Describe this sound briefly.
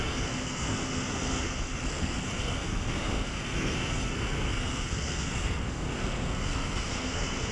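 Jet ski running steadily at speed across the water: a constant engine drone mixed with the rush of water and spray.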